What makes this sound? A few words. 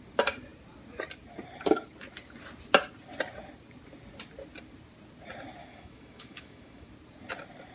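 tweezers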